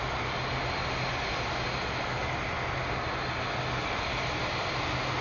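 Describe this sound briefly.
Steady whine and rumble of a jet airliner, an Airbus A350-900, on the ground, holding an even pitch with no spool-up or fall.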